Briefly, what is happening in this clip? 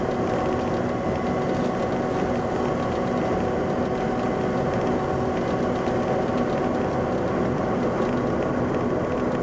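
Detroit Diesel Series 60 EGR inline-six diesel engine of an MCI D4500 coach, running steadily at an unchanging pitch.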